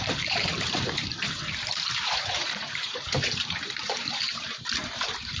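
Sea water splashing and trickling at the side of an outrigger fishing boat as a wet fishing net is hauled in by hand, with scattered small knocks.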